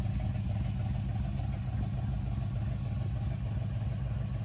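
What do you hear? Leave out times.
1965 Ford Mustang's K-Code HiPo 289 V8 idling steadily through its Arvinode dual exhaust, a deep even rumble.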